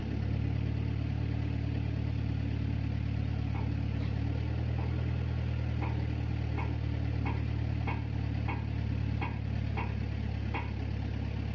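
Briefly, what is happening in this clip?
Engine-driven hydraulic power unit of a concrete pile-pressing rig running steadily.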